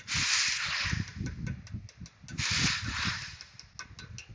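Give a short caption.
Small hammer tapping a pin punch to drive the brake pad retaining pin into a brake caliper: many light, sharp taps, some in quick runs.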